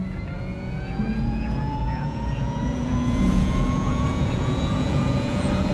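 Helicopter turbine engine spooling up: a whine rising steadily in pitch over a low rumble, getting louder as it winds up toward flight speed.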